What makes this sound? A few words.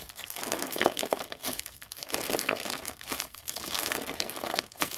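slime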